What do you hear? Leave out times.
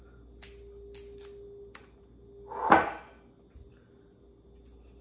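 Cutlery and dishes clinking and tapping while someone eats, a scatter of short sharp clicks.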